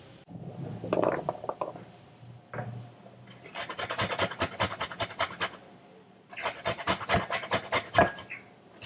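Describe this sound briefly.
Garlic being grated by hand on a stainless steel box grater over a glass bowl.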